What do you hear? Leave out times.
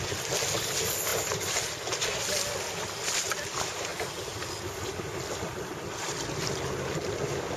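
Wind buffeting the microphone in gusts over rushing, splashing water from a boat moving through choppy water.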